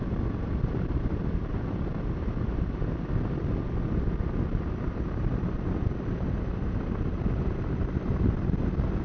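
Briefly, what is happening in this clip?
Steady rush of wind on the microphone over a motorcycle running at road speed.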